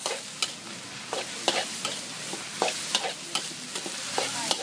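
Metal spatula scraping and clanking against a steel wok, about two strokes a second, as fried rice is stir-fried over high heat with a steady sizzle underneath.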